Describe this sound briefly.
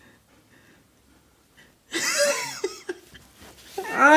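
A pet's short cries and calls, bending up and down in pitch and coming in scattered bursts.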